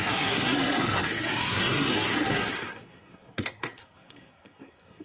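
Sewing machine running, stitching down a blouse's neckline binding, then stopping about two and a half seconds in; a few light clicks and knocks follow.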